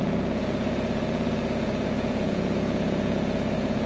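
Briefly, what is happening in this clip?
Geo car's engine idling steadily, heard from outside the car.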